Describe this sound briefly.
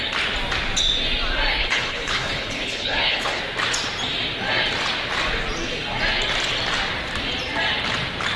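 Basketball dribbled repeatedly on a hardwood court, the bounces echoing in a large gym over a steady murmur of crowd and player voices, with a few short high squeaks of sneakers on the floor.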